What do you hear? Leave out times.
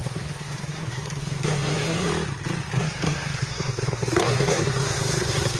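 Dirt bike engines running.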